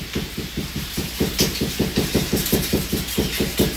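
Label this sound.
clay pressing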